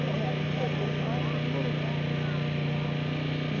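A small engine running at a steady, unchanging speed, with people talking in the background.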